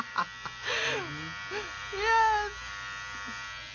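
Small battery-powered eyebrow trimmer running with a steady buzz as it trims gray hairs from an eyebrow. Short vocal sounds come over it about a second in and again midway.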